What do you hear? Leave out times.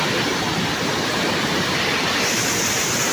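Water gushing out of a dam outlet and churning in the river below.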